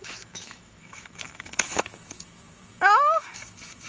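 A few sharp clicks in the first half, then a short vocal exclamation with rising pitch about three seconds in, over a steady high hiss.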